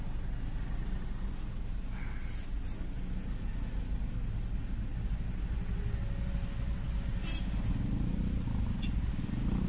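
Road traffic heard from inside a vehicle crawling in dense city traffic: a steady low rumble of engines, with motorcycles close by and a couple of brief clicks.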